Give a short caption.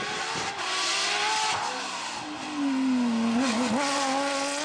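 Porsche 997 GT3 rally car's flat-six engine at high revs as the car comes past at speed.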